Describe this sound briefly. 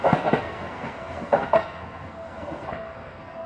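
A Seibu 3000 series electric train pulling away.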